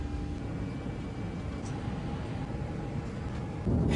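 Steady cabin noise of an Airbus A350 airliner in flight: an even low rumble of airflow and engines, with a faint steady hum over it and a small click about two seconds in.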